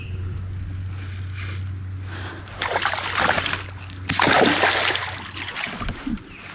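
Hooked juvenile tarpon thrashing and jumping at the surface, making two splashes about two and a half and four seconds in; the second begins with a sudden slap as the fish hits the water. A steady low hum runs underneath and stops about five and a half seconds in.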